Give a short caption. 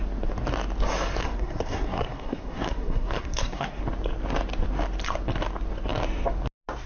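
Close-miked eating sounds: repeated bites and chewing of sweets, a dense run of quick sharp clicks and crunches.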